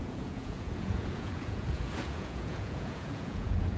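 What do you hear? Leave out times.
Steady rush of sea surf.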